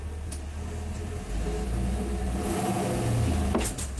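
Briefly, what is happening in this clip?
A 2003 Chevy 2500HD pickup's 6.0-litre V8 idling steadily.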